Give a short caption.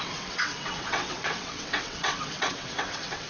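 A metal spoon clinking against the side of a glass while stirring borax into water to dissolve it.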